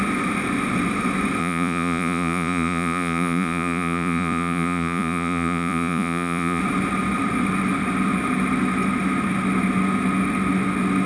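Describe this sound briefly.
Cessna 208B Grand Caravan's Pratt & Whitney PT6A turboprop and propeller running steadily in flight, heard inside the cockpit: an unchanging low propeller hum with a steady turbine whine above it.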